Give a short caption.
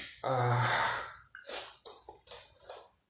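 A man breathing audibly between sentences.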